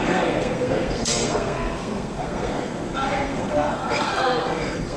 Kortenbos, Den Haag, Nederland - BBQ garden party
The sound of a BBQ party my neighbors had last summer. Recorded from my bedroom window.
Recorded with Zoom H2 internal mics.
Den Haag, Netherlands, 4 June 2015, 23:30